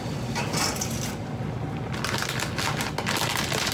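Noodle packaging crinkling as it is handled: a short crinkle about a second in, then a longer run of irregular crackling through the second half.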